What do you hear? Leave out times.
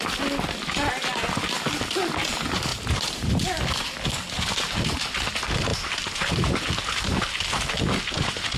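Hoofbeats of a ridden horse on a dirt trail, a continuous run of low thuds with sharper clicks.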